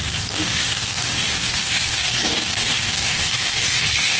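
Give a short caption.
Mutton snapper fillets sizzling in a frying pan of melting butter, lemon juice and capers.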